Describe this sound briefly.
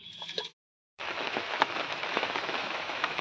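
Steady rain falling.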